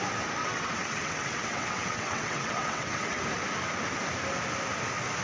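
Steady, even rushing noise like running water, with a faint high steady whine over it.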